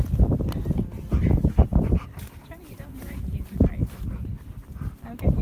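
Husky-malamute cross making a run of short, irregular vocal sounds while begging for a biscuit.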